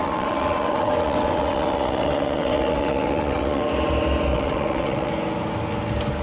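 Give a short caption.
Model railway locomotive running on the layout with a steady engine-like hum and whine.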